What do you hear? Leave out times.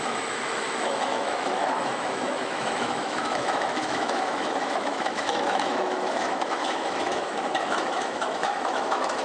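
Large fully automatic bottle unscrambler running: a steady mechanical clatter with a dense stream of small clicks as bottles are carried up the elevator belt, tumble onto the sorting disc and are fed out along the conveyor.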